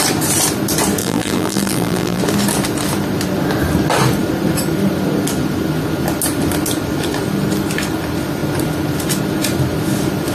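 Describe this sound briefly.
Hands handling paper, cardboard packaging and a plastic-wrapped device.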